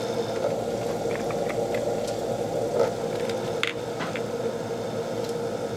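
Steady lab room hum, with a few faint clicks as a gloved hand handles small plastic sample tubes in a rack.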